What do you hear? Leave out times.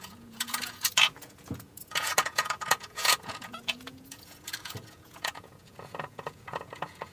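Steel pipe clamps clinking and clacking against each other and the bench as they are set and tightened around a glued drawer box, with many sharp metallic clicks and knocks scattered throughout.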